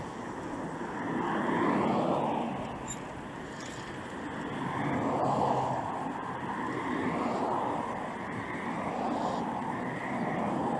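Street traffic noise heard from a moving bicycle: a steady rush that swells and fades every couple of seconds.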